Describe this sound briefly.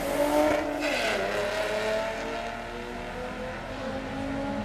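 Two drag racing cars accelerating hard off the line and down the strip, engines revving up through gear changes.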